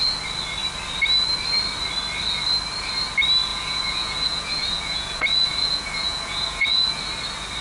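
Tropical forest animal chorus: a steady high-pitched trilling with small repeated chirps. One sharp falling whistle comes about halfway through, and a quick run of three or four more comes near the end.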